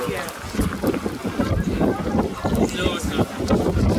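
Wind buffeting the microphone in uneven gusts, with indistinct background chatter of people.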